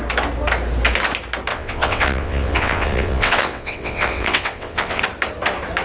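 Air hockey puck and mallets clacking in a fast rally: rapid, irregular sharp clicks as the plastic puck is struck and bangs off the table's rails, over a low hum that fades about three and a half seconds in.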